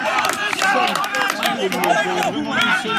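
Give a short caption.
Several people on the pitch shouting and calling out over one another, celebrating a goal, with scattered sharp clicks through it.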